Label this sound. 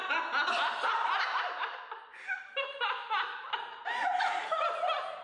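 laughter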